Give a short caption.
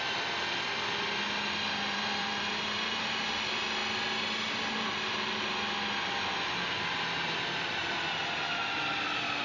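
2022 Honda Civic Si's 1.5-litre turbocharged four-cylinder running on a chassis dyno: its whine slowly rises in pitch, holds.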